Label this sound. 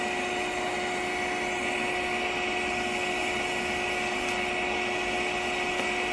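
welding arc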